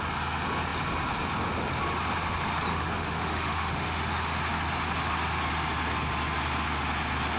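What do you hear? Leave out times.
Crawler bulldozer's diesel engine running steadily under load as the blade pushes a pile of dirt.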